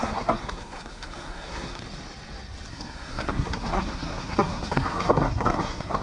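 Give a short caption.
Mountain bike riding down a loose, rocky trail: tyres crunching and skidding over stones, and the bike rattling over bumps.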